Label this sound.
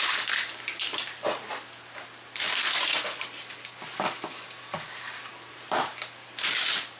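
handling noise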